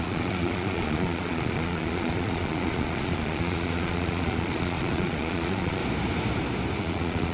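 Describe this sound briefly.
Waterfall of the Bhagirathi (Ganga) river at Gauri Kund, water pouring over the rocks into the pool in a loud, steady, unbroken rush.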